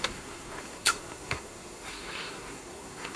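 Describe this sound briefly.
Close-miked mouth sounds of a man eating Arab rice and lamb with his fingers.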